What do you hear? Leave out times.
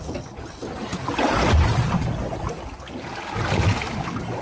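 Sea water lapping and slapping against the hull of a small fishing boat.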